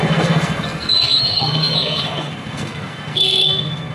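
Vehicle horns sounding in the street: a steady high horn note lasting about a second, starting about a second in, then a short, loud honk near the end, over a low steady engine hum.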